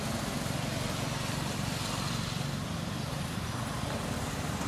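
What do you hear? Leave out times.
Steady outdoor background rumble.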